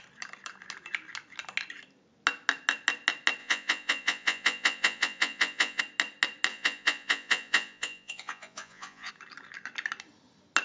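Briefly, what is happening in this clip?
A metal spoon stirring powder into water in a glass tumbler, clinking against the glass.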